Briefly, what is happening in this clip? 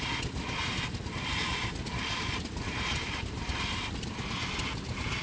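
Houston Stanwood & Gamble horizontal steam engine running steadily.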